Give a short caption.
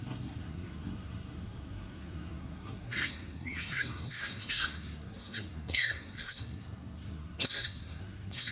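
A long-tailed macaque screaming in distress as another macaque attacks and pins it: two faint cries early on.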